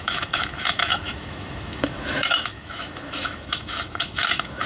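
Light metallic clicks and clinks, scattered and irregular, from a miniature locomotive's sheet-brass pannier water tank and its filler cap being handled, with a few louder knocks near the end.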